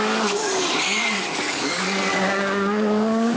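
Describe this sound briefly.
R5 rally cars, turbocharged four-cylinders, running flat out on a gravel stage, one after another. The engines rev up and fall back sharply through gear changes over the hiss and spray of loose gravel, and the sound breaks off suddenly several times as one car's pass gives way to the next.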